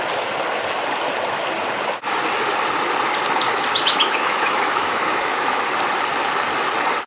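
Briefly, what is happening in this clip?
Shallow creek water running over rocks, a steady rush.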